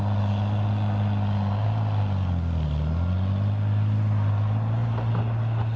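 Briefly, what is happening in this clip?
Heavy diesel logging machine engine running steadily under load. Its pitch sags and recovers a few times as it lugs.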